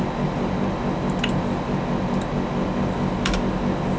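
Air conditioner running steadily in the background, with a few scattered computer keyboard keystrokes as a short command is typed.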